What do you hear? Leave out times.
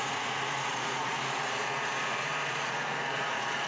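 A pack of racing go-kart engines running together at speed through a corner: a loud, steady, dense engine drone.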